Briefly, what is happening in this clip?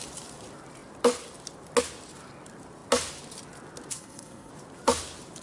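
A thick Camillus Carbon V kukri chopping into a wooden stick braced against a log: four sharp, separate chops.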